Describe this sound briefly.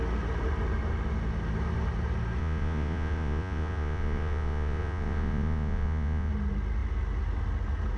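Triumph Tiger 1200's three-cylinder engine running steadily at low speed on a gravel road, its pitch rising and falling a little with the throttle.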